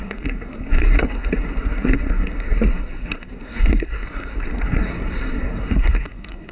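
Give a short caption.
Mountain bike descending a dirt trail at speed.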